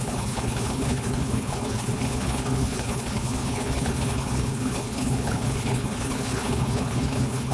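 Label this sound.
car engine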